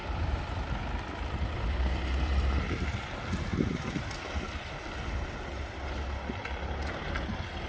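Mitsubishi L200 pickup's 2268cc diesel engine running as the truck drives slowly across the yard, with wind rumbling on the microphone.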